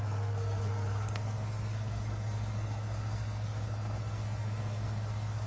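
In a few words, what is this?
bulldozer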